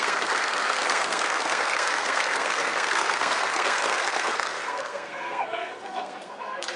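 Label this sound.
applause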